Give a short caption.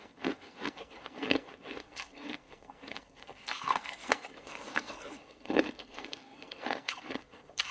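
Close-up biting and crunching of frozen pink ice balls in the mouth: irregular sharp cracks and crunches as the ice is bitten and chewed.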